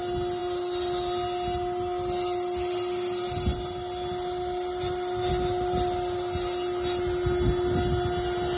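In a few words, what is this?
CNC router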